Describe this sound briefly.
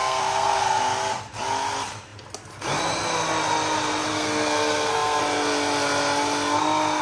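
Braun hand-held stick blender running in a beaker of tomato and onion paste.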